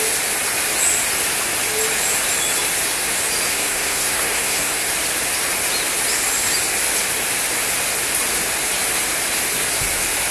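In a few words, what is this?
forest ambience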